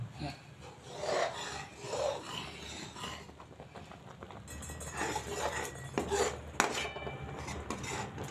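Long metal spatula scraping and stirring through thick, reducing milk in a large metal pan, a rasping scrape in irregular strokes. Light clinks of metal on metal come in the second half.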